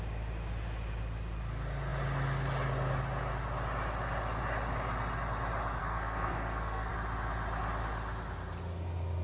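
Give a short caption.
Low-flying crop-dusting airplane passing overhead.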